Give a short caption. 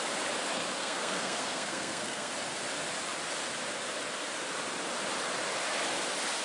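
Ocean surf breaking and washing up the beach.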